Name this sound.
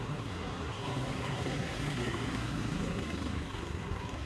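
vehicle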